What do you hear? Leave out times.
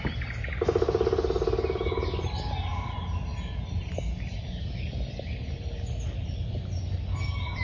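Several songbirds singing in wet bog woodland.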